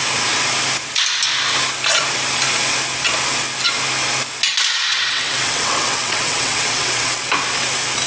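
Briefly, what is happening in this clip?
Hand ratchet clicking in short runs, with scattered metal taps, as valve body bolts are backed out of a 700R4 automatic transmission.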